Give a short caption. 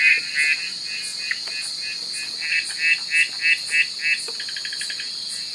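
Forest insects and frogs: a steady high-pitched insect drone, with repeated bouts of rapid pulsed chirping calls. Late on come a few sharp clicks or knocks.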